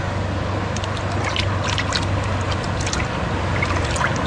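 Water flowing and lapping, with scattered small splashes and drips over a low, steady rumble.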